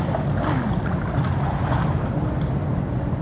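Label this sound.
wind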